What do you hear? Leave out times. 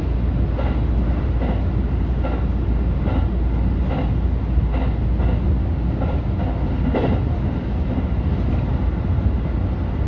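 JR Central 313 series electric train running at speed, heard from inside the driver's cab: a loud, steady rumble of wheels on rail.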